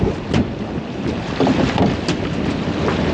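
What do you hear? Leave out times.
Wind buffeting the microphone and water washing against a small boat's hull, with a few sharp knocks.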